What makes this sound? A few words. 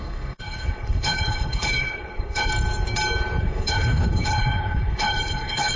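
crossing bell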